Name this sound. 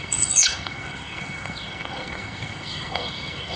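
bird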